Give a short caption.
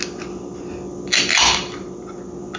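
Ring-pull tab of an aluminium iced coffee can being opened.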